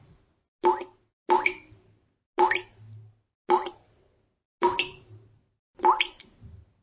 Sound effects > Objects / House appliances
WATR DRIPPING FAUCET
Gotas de agua de una canilla cayendo dentro de un balde con agua dentro. Grabado con grabadora Zoom H2n. Normalización de audio y recorte de sonido ambiente entre gotas echo en post-producción. Water drops from a faucet falling into a bucket of water. Recorded with a Zoom H2n recorder. Audio normalization and ambient sound clipping between drops performed in post-production.
Liquid, Splash, Drip, Faucet, Bucket, Dripping, Water